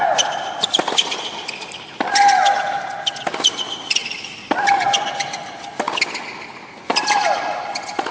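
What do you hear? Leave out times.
Tennis rally.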